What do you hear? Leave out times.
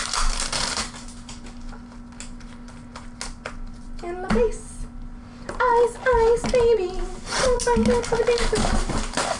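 Foil wrappers of hockey card packs crinkling and tearing as the packs are opened, with cards handled and sorted in irregular bursts of rustling and crackle.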